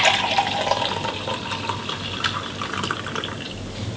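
Filtered green tea being poured into a glass mug: a soft, steady splashing fill that tapers off near the end.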